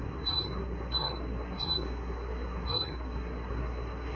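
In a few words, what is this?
induction cooktop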